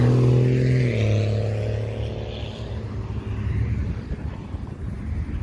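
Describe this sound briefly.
Vehicle engines driving off a car meet.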